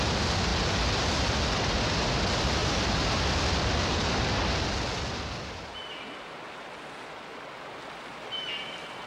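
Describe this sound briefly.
Waterfall pouring.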